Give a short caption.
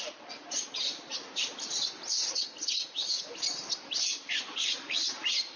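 Newborn macaque crying.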